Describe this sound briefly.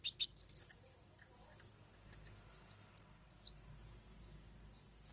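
Ruby-cheeked sunbird calling.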